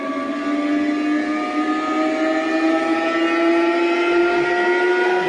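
Zebronics Basso home theatre speakers playing a single pitched tone, rich in overtones, that rises slowly and steadily in pitch.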